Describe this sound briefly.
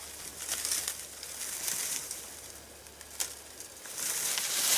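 Dry, dead leaves and branches of a hinge-cut red oak rustling and crackling as the tree is pulled down with a pole hook, in several long surges with snaps of twigs.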